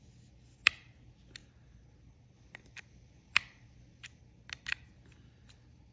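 Sharp clicks and taps of a baitcasting reel's spool, frame and side plate being handled by hand. There are about ten scattered clicks, the loudest about a second in and again about three and a half seconds in.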